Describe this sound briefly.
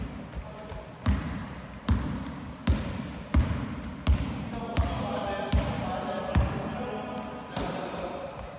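A basketball being dribbled on a hardwood gym floor.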